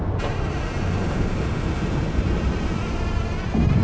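Dark ambient drone: a low rumble with a hissing, buzzing upper layer that comes in suddenly about half a second in, and a brief low swell near the end.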